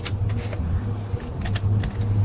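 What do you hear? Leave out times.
Scattered plastic clicks and light rattles as a motorcycle's right-hand switch housing and throttle grip are handled and fitted back onto the handlebar.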